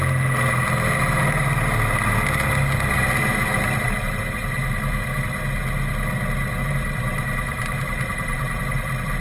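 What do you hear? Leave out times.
The engine of the vehicle carrying the camera runs steadily with road and wind noise.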